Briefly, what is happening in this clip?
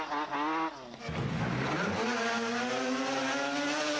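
Mazda RX-7 Group B rally car's carbureted 13B rotary engine revving hard.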